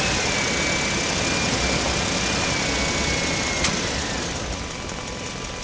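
Truck engine running at low speed with a steady low rumble, joined by a thin high whine that fades out about three and a half seconds in, right after a sharp click; the sound is a little quieter after that.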